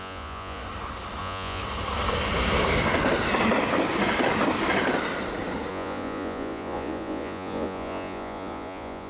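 A limited-express electric train passing at speed without stopping. Its running noise swells to a peak of clickety-clack wheel beats over the rail joints, then fades as it goes away. A few short low thumps and a click come near the end.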